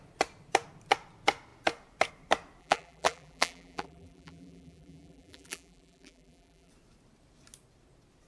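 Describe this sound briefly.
Batoning.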